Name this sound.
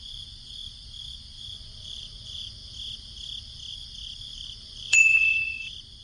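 crickets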